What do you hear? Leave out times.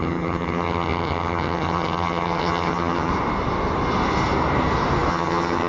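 Airbus A320-214 airliner's CFM56-5B turbofan engines on final approach.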